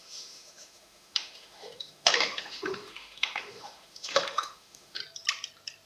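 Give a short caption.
Wooden spoon stirring split fava beans and garlic cloves in water in a metal pot, not yet boiling.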